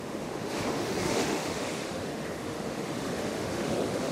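Ocean surf breaking and washing up the sand, the wash swelling about a second in and again near the end.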